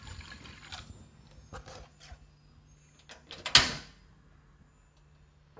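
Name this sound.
pouring water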